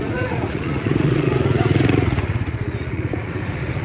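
Indistinct voices of several men over outdoor street noise, growing louder for about a second from about a second in.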